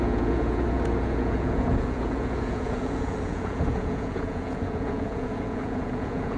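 Steady low road and engine rumble of a car driving on a wet highway, heard from inside the car, gradually getting quieter, with two soft knocks a couple of seconds apart in the middle.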